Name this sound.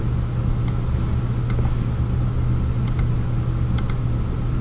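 computer mouse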